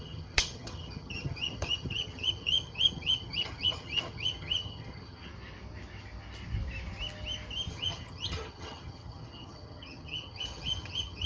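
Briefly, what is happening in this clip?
Duckling peeping.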